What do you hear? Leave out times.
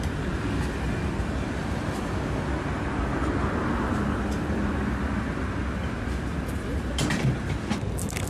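Steady low background rumble.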